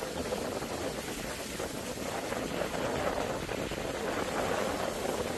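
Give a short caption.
Steady road and wind noise from a car driving slowly, a rushing sound that swells a little a couple of times.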